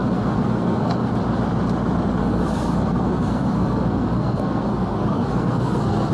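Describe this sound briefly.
Large car ferry's engines and onboard machinery running with a steady low drone, with a few short, faint hisses.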